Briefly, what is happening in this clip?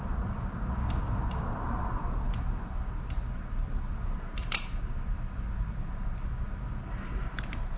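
Small blade picking and scraping the backing off 3M double-sided foam tape on the back of a chrome car badge: scattered light clicks and ticks over a low steady hum.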